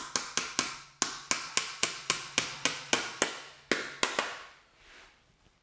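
Small hammer tapping a bent wire staple into a taxidermy form: a quick run of about nineteen light, sharp knocks, around five a second, stopping about four and a half seconds in.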